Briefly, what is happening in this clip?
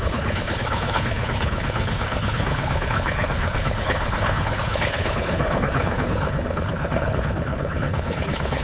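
A fishing boat's engine running steadily, a constant low hum with no change in pitch.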